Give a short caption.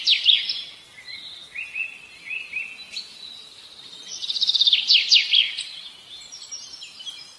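A small songbird singing in repeated short phrases of quick chirps and trills, with brief pauses between them.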